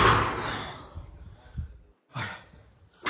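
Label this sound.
power tool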